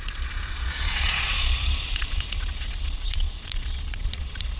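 Bicycle ride: wind rumbling on the microphone, with sharp clicks and rattles from the bike over a rough road. A rushing hiss swells briefly about a second in.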